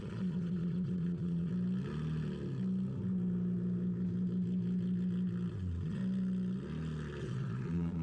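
Bugatti Veyron Grand Sport Vitesse's quad-turbo W16 engine idling as the car creeps forward, a steady engine note that wavers and dips briefly a few times.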